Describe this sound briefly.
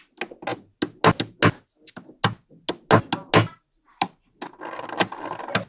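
Small magnetic balls clicking as they snap onto one another, a string of sharp separate clicks at an uneven pace.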